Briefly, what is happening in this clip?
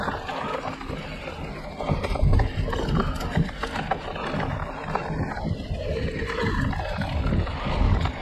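Wind rushing over the microphone of a helmet- or chest-mounted camera, with the clatter of a mountain bike riding a rough dirt trail: frequent knocks and rattles, some made louder by the loosely strapped camera shaking.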